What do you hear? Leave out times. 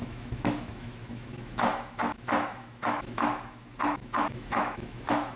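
Chinese cleaver chopping bell pepper on a plastic cutting board: sharp knocks in quick irregular runs.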